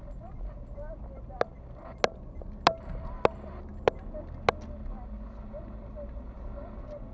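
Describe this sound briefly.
Inside a car cabin.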